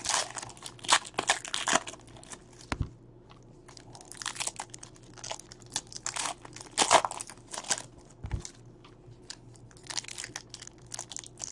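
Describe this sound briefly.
Shiny foil wrappers of Donruss baseball card packs being torn open and crinkled by hand, one pack after another, in irregular crackly bursts.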